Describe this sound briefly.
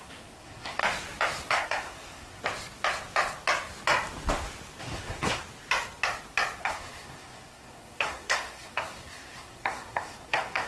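Chalk writing on a chalkboard: runs of quick, sharp chalk taps and scrapes as letters are written, broken by brief pauses between strokes.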